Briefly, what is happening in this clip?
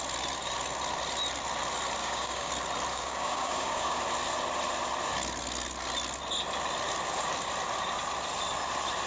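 Caterpillar D8 crawler dozer's diesel engine working steadily as it pushes dirt.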